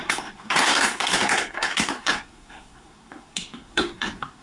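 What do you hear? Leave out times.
A tissue-paper lantern on a thin rattan frame being handled and fitted onto a lamp socket.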